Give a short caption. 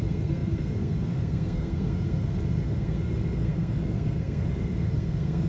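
Steady low rumble of a jet airliner's engines and airflow heard inside the passenger cabin during the descent to landing, with faint steady higher tones above it.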